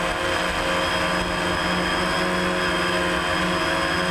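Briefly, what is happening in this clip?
DJI Phantom quadcopter's four brushless motors and propellers buzzing steadily in flight, heard close up from the GoPro mounted on the drone.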